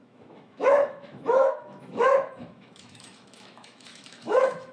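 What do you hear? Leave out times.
Beagles barking while they play.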